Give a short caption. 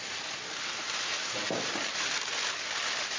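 Many press cameras' shutters clicking continuously and overlapping into a dense patter of clicks.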